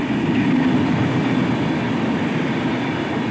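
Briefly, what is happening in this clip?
The 12488 Seemanchal Express's LHB passenger coaches passing at speed close by.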